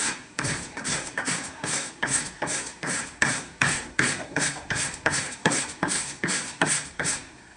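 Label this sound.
file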